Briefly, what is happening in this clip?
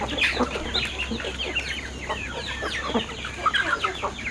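A flock of chickens clucking and calling as they crowd around feed, many short calls overlapping.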